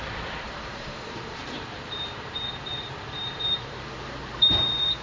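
Gas pump keypad beeping: a run of short, high beeps as keys are pressed, then one longer beep with a knock near the end, over a steady low hum.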